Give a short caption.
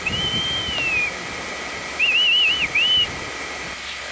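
Whistling in three phrases.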